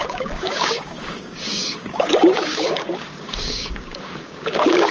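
Water lapping and sloshing against an inflatable float tube, in three irregular splashy bursts with the loudest about two and a half seconds in, over a softer hiss that swells and fades about once a second.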